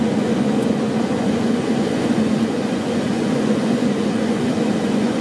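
Steady cockpit noise inside a twin-turbofan Cessna Citation Excel business jet in descent on approach: an even rush of airflow with a low engine drone, unchanging throughout.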